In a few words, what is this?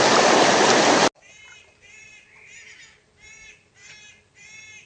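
creek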